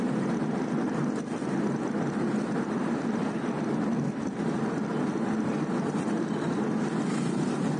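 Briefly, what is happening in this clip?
Steady engine and road drone of a car heard from inside the cabin as it drives through traffic.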